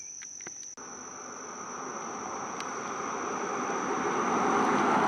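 A car approaching and passing close by, its tyre and engine noise swelling to a peak near the end and then fading. Under it, insects drone steadily on one high note.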